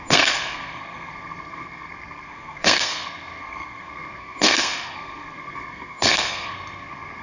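Four suppressed shots from a CZ 452 Varmint .22 LR rifle fitted with a thin-walled aluminium sound moderator, each a sharp crack with a second crack a split second after and a short fading tail. The owner reckons the moderator cuts the report by only about 30 percent.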